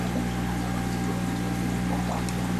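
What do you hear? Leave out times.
Aquarium filtration running: a steady low electrical hum from the pump with water trickling and pouring into the tank, unchanging throughout, with a few faint ticks.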